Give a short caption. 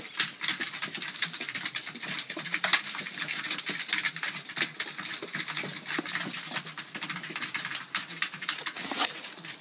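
Racing pigeons pecking grain from a wooden feeding trough: a dense, irregular patter of beak taps on seed and wood.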